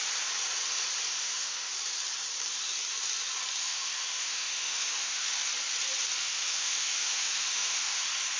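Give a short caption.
Micro Ace N-gauge model train running on the layout's track.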